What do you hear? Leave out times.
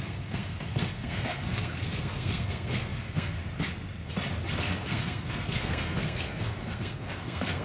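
Freight train wagons rolling past: a steady clickety-clack of wheels over rail joints, with irregular knocks and rattles.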